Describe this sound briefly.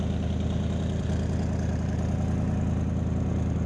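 1969 Corvette's 427 big-block V8 idling steadily through its side-exit exhaust pipes, with no revving.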